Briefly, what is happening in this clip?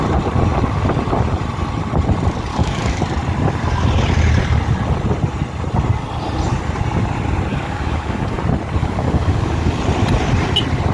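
Road traffic heard while riding a motorcycle: steady engine and road noise, other vehicles passing, and a horn tooting now and then.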